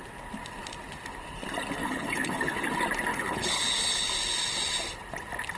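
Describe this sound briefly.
Scuba diver breathing through a regulator underwater.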